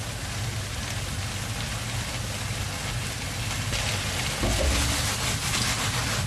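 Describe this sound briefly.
Potatoes, sausages and tomato frying in a non-stick pan over a gas flame turned up high, sizzling steadily.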